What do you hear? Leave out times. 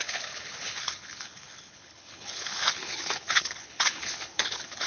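Irregular rustling and crunching of footsteps through dry leaf litter and leafy undergrowth brushing past.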